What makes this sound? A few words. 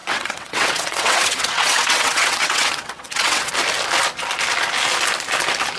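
plastic bag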